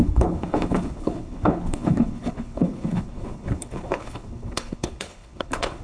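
Hard plastic airbox lid of a Volvo 850 Turbo being set down and pressed into place by hand, making an irregular run of clicks and knocks.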